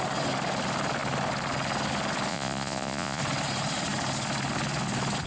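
A light turbine helicopter hovering just above the ground: steady rotor and engine noise with a thin high whine. It cuts off abruptly near the end.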